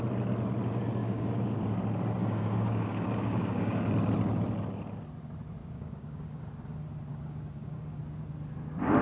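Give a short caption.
Drag racing car's engine running steadily.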